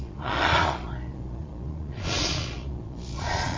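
A woman breathing heavily in deep, audible sighs: three or four separate breaths, the loudest about half a second in and two more near the end.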